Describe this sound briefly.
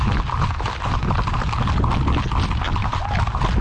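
Horse hooves clip-clopping in a quick, dense, unbroken run of hoofbeats as horses are ridden along.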